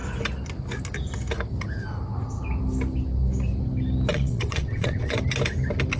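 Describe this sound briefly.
Metal lug nuts being spun onto a trailer wheel's studs by hand, making a long run of light, rapid clicks.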